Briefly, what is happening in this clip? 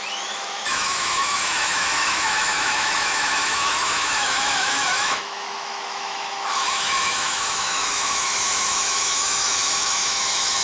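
Makita XSH04 18V brushless sub-compact circular saw cutting through stacked plywood, with a dust-extractor vacuum running on its hose.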